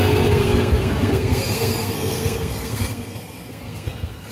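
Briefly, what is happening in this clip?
JR 209 series electric train pulling in and rolling past close by, its traction motors whining in tones that fall steadily in pitch as it slows, over wheel-on-rail rumble.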